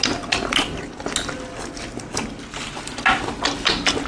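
Scattered light clicks and taps as food and fingers are dipped into a small bowl of chili salt at the table.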